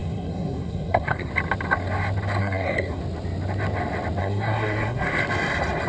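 Rustling and light crackling of camouflage clothing and gear as a hunter shifts in a tree stand right by the camera, starting about half a second in, with irregular clicks of handling mixed in.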